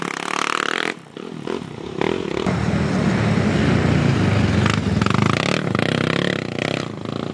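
Racing ATV engines revving hard, falling away briefly about half a second in, then running loud and steady again.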